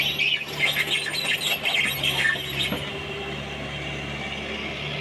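JCB JS140 tracked excavator moving: high, irregular squealing from its tracks over a steady diesel engine hum. The squealing stops with a single clunk about three seconds in, leaving the engine running steadily.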